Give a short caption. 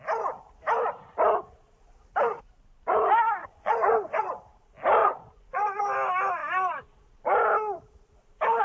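A dog barking over and over, mostly in quick pairs and threes.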